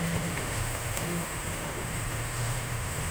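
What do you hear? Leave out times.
Kofta curry with yogurt stirred in, sizzling faintly in a wok as a wooden spoon stirs it gently, with a few light taps of the spoon.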